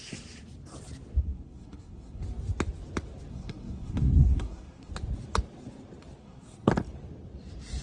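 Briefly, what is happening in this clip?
Flip-flops slapping against the soles of bare feet and scuffing on patio tiles: irregular soft slaps and clicks with stretches of scraping.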